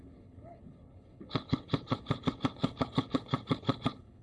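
An airsoft rifle firing a full-auto burst of about twenty shots at roughly seven or eight a second, starting about one and a half seconds in and stopping just after four seconds.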